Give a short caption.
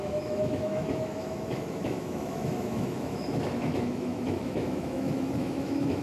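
Tobu 8000 series electric train accelerating out of a station. Its traction motor whine rises in pitch, drops back to a lower note and rises again, over a rumble of wheels.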